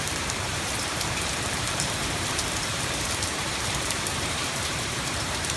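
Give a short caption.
Heavy, steady thunderstorm rain, a dense hiss with many sharp ticks of single drops striking nearby surfaces.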